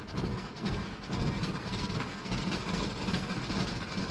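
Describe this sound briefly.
VW Golf 4 1.9 TDI (ALH) four-cylinder diesel engine starting and idling with an even, rapid knock.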